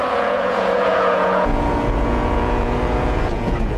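Honda Integra Type R engines, 1.8-litre B18C VTEC four-cylinders, running at high revs on track. About one and a half seconds in, the sound switches abruptly to one engine heard from inside its cabin, fuller and deeper.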